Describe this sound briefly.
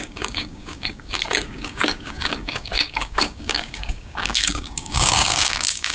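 Close-miked chewing and crunching of a flaky custard cruffin, its crisp laminated pastry crackling between the teeth, with several louder bursts of crunching as fresh bites are taken.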